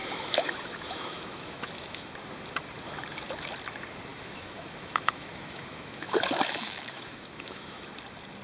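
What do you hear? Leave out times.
A hooked carp thrashing at the water's surface while being played on a fly rod: irregular splashes.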